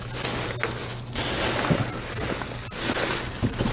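Plastic wrapping rustling and crinkling as it is pushed aside and handled, in uneven swells, with a sharp click about a second in.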